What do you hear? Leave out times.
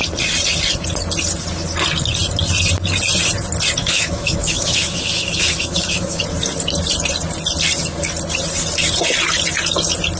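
Water dripping and splashing in a stainless-steel kitchen sink as raw chicken pieces are rinsed by hand in a pot of water, with small irregular wet splashes and drips.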